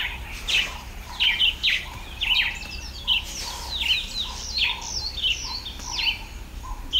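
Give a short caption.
Wild birds singing, faintly: a busy, continuous run of short chirps that sweep quickly downward in pitch.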